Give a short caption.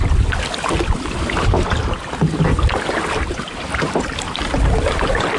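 Double-bladed kayak paddle stroking through calm water: the blades dip, splash and drip.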